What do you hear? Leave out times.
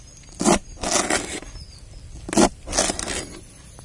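Kitchen knife chopping green chillies on a steel plate.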